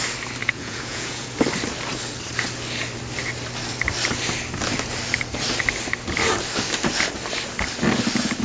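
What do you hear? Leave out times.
Irregular rustling, shuffling footsteps and small knocks close to the microphone as a handheld camera moves through the bookstore, over a steady low hum.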